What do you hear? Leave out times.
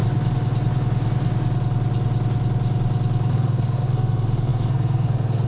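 LG AiDD DirectDrive 9 kg front-loading washing machine running steadily with a low hum and a faint steady whine, the drum turning slowly with water in it. This is during the 1100 rpm intermediate spin phase, which the load's imbalance holds back.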